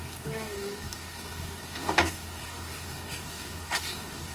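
Soya granule sabzi frying in a steel pan on a gas burner: a steady sizzle, with two sharp metal clicks of a spoon against the pan about one and a half and three and a half seconds in.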